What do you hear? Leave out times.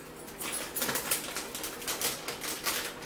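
Irregular clicking and crackling of a plastic snack package being handled and worked open.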